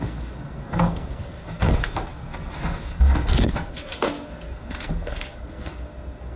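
A series of knocks and clatters from handling, as the FPV drone carrying the camera is set down on a tiled floor; the loudest comes about three and a half seconds in.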